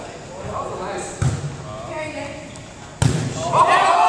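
Two sharp volleyball smacks about two seconds apart, the second louder, echoing around a large gymnasium, with players' voices in the background.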